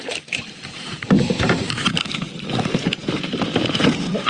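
A large snakehead thrashing and splashing in a landing net at the side of a kayak, with sharp knocks as the net is hauled in; the loudest knock comes about a second in.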